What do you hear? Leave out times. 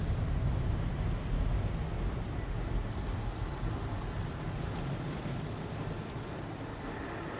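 Automatic gantry car wash heard from inside the car.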